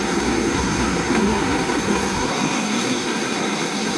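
Bosch stand mixer running steadily with a steady whine, its dough hook kneading the flour and proofed yeast mixture into dough under the bowl's lid.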